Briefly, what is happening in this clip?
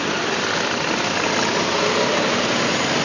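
Many motorcycles riding past one after another: a continuous mix of engine noise whose pitches rise and fall as each bike goes by.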